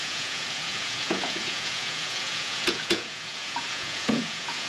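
Meat frying in a hot sauté pan: a steady sizzling hiss, with stirring and two sharp clicks of a utensil against the pan about three seconds in.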